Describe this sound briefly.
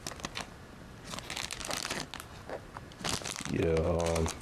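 Plastic sleeves on booster packs crinkling and clicking as the packs are flipped through by hand in a cardboard box.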